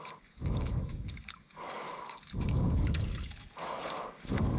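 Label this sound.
breathing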